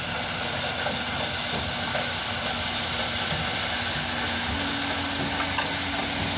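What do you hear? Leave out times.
Heavy diesel road machinery, a tipper truck and a road roller, running steadily under a constant loud hiss as stone chips are spread over fresh tack coat.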